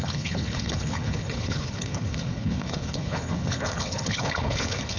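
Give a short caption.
Water splashing and dripping, with scattered knocks and rustles, as a wet collapsible net fish trap is handled on the deck of a small wooden boat, over a steady low rumble.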